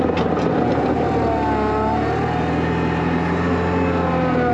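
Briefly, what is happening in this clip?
Caterpillar 953 track loader running steadily with its diesel engine under load as the bucket pushes into a dirt pile.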